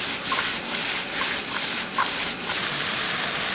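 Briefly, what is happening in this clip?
Choy sum stir-frying over high heat in a wok: a loud, steady sizzle.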